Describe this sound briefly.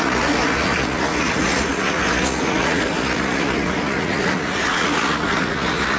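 A steady mechanical hum with a low drone, unchanging throughout, with a few faint short scratches over it.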